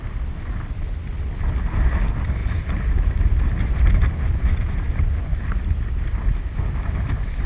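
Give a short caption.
Airflow buffeting the microphone of a camera on a paraglider in flight.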